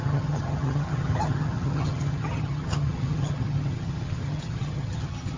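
Baby long-tailed macaque giving a few faint, short distress whimpers while an adult bites and pins it, over a steady low rumble.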